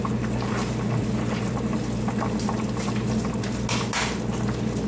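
Raw ground-beef mixture being pressed and patted into a patty between the hands, soft wet squishing, over a steady low electrical hum. Two sharp clicks about three and a half seconds in.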